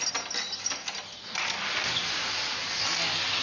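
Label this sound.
keys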